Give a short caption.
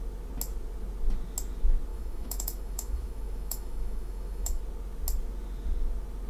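Irregular clicks of a computer mouse, some coming in quick pairs or triples, over a faint low hum.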